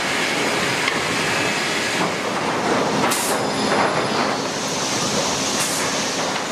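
Sawmill machinery running: the steady rattle and rumble of chain-and-roller conveyors carrying squared timbers. Two short hisses cut through, about halfway through and again a couple of seconds later.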